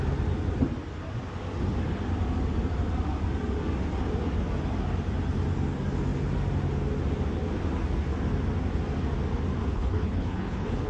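Steady low rumble of a busy fish market floor, with a faint hum running through it.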